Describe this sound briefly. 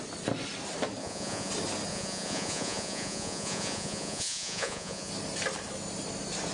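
Automatic front-and-back self-adhesive labelling machine running: a steady motor and conveyor hum with irregular sharp clacks and knocks as bottles pass through.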